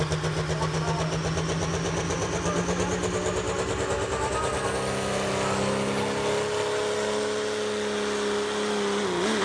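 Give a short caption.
Dodge Ram diesel pickup's engine running under full load as it drags a pulling sled, with a high whine climbing steadily in pitch.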